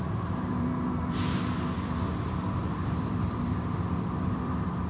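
Automatic tunnel car wash running: a steady hum of its motors and pumps with a few held low tones, and water-spray hiss that grows stronger about a second in.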